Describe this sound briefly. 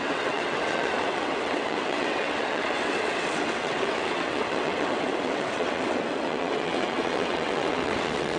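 A long train of empty steel ore hopper cars (ore jennies) rolling steadily past close by: a loud, continuous rumble and clatter of steel wheels on rail.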